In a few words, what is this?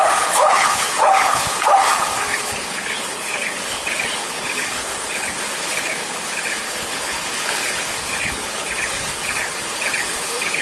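dog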